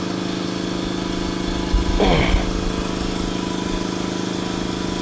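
A motor running steadily with an even drone. A little over one and a half seconds in, a short falling squeal sweeps down through it.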